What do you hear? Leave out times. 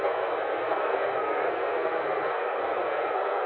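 Static hiss from a CRT SS 9900 10-metre CB radio's speaker, squelch open on an empty FM channel with no station answering the call.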